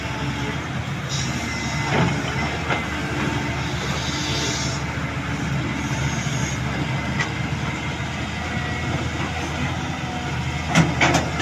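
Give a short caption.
Caterpillar 320D hydraulic excavator's diesel engine running steadily as the arm and bucket work in sand.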